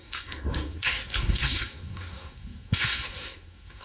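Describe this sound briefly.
Hand screwdriver turning self-tapping screws into a new plastic housing.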